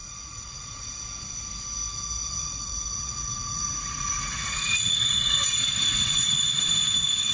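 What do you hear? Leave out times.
A Vogtlandbahn RegioSprinter railcar's wheels squeal through a curve.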